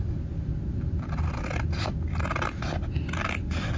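Scissors cutting through printed sublimation transfer paper: a faint string of short snips starting about a second in.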